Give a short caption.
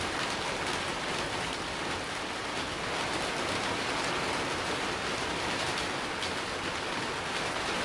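Steady rain falling in a thunderstorm: an even hiss with many fine drop impacts.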